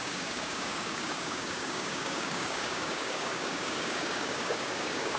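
Small spring-fed creek rushing and splashing over rocks at its mouth, a steady rush of water.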